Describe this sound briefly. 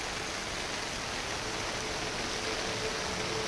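Heavy rain falling steadily on paving, grass and trees: a dense, even hiss.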